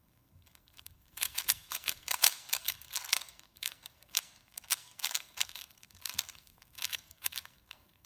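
Plastic puzzle cubes, a 3x3 and a 4x4, being turned fast by hand: quick runs of sharp clicking and clacking as the layers turn. It starts after a second or so of near quiet, is busiest a little later, and then comes in scattered bursts.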